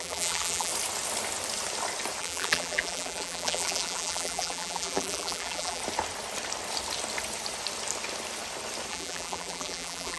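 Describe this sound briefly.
Marinated fish pieces deep-frying in hot oil, a steady sizzle dotted with sharp crackles and pops.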